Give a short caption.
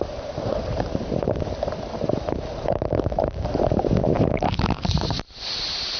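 Muffled underwater rumble of a river's current heard through a submerged camera, with frequent knocks and clicks.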